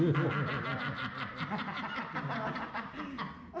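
Laughter: a long run of quick, repeated pulses that dies away a little before the end.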